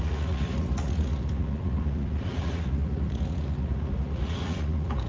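Rebuilt AMC 304 V8 short block being turned over by hand: a few light clicks and soft swishes as the crankshaft, pistons and cam rotate. It turns over smoothly, nice and tight.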